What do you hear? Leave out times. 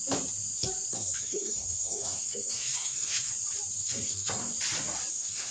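Crickets trilling steadily in the background, with crinkling of a plastic food bag and a few light knocks on the table.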